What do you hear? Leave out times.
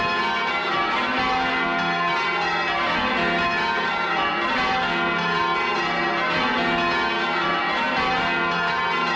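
A ring of ten church bells swinging and striking in quick, unbroken succession, heard close up from inside the bell chamber, as the bells are rung down.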